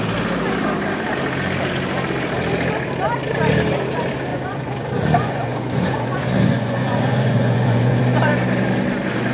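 Scattered distant voices over a steady low hum that holds one pitch throughout, with a few louder voices about halfway through.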